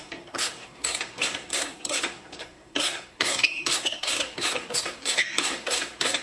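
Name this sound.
ratchet driver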